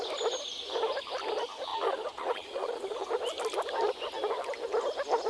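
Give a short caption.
Breeding chorus of many male moor frogs (Rana arvalis) calling through their vocal sacs: a dense mass of rapid, overlapping low pulses.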